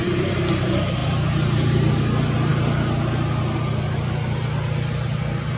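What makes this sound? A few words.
engine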